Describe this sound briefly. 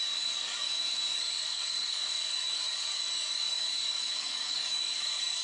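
Soldering torch with a small number 3 tip burning steadily with a hiss and a high, steady whistle, its flame heating 3/4-inch copper pipe for a sweat joint.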